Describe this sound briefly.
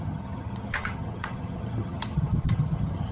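Irregular small plastic clicks and taps of a handheld battery-powered device and its batteries being handled.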